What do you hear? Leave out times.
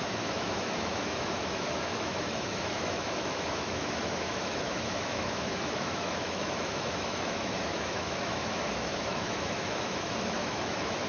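Large milling machine running: a steady, even rushing noise that does not change in pitch or loudness.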